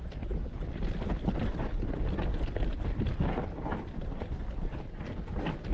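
Mountain bike riding fast down a rough trail: steady wind buffeting on the microphone, with constant rattling and knocking of the bike and tyres over rocks and roots. The noise drops away at the very end.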